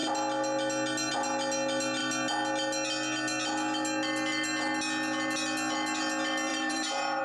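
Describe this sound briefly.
Russian Orthodox church bells rung by one bell ringer, who pulls ropes tied to the clappers of fixed bells.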